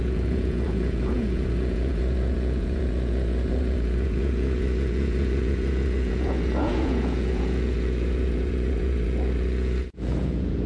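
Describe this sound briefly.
BMW S1000RR inline-four engine idling steadily among other sport motorcycles, broken by two brief dropouts.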